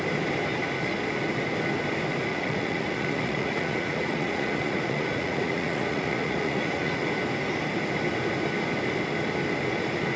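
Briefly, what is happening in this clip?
Steady in-flight cabin noise of a Ryanair Boeing 737-800: the drone of its CFM56 turbofan engines and the rush of airflow.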